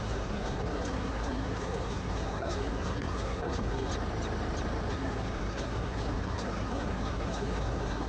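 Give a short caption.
Steady low hum of an idling vehicle engine.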